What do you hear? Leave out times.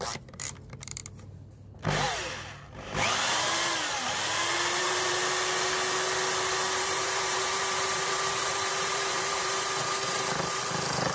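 A few clicks and knocks as a wooden block is fitted in a drill chuck.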